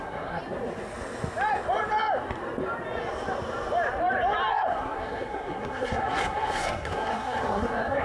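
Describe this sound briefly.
Players shouting to each other across an outdoor soccer field.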